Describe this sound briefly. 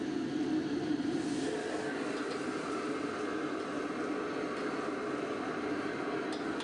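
High-pressure gas wok burners of a Chinese restaurant wok range giving a steady rushing noise while vegetables are stir-fried.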